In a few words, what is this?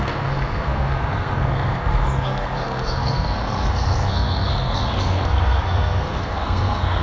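birds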